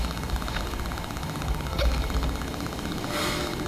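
Low background noise with a faint fast, even buzz, and a single sharp click about halfway through.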